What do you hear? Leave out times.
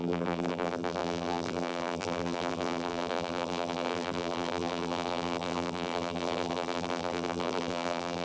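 Small mountain stream running over rocks and a low cascade.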